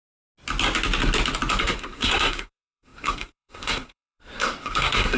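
Typing on a computer keyboard: a quick run of keystrokes for about two seconds, a couple of single key presses, then another short run near the end.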